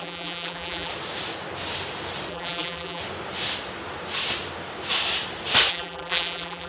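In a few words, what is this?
broom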